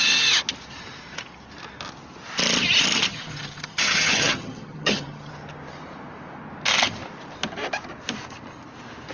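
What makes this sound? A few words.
cordless drill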